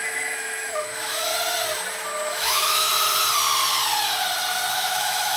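Electric hydraulic pump of a 1/14-scale LESU RC wheel excavator whining, its pitch gliding up and down as the hydraulic functions are worked and the pump speeds up with the stick inputs. About two and a half seconds in it gets louder and higher, then settles lower.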